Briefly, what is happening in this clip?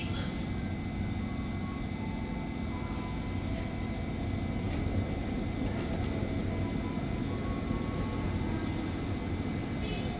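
Electric commuter train idling at a platform: its equipment gives a steady low hum.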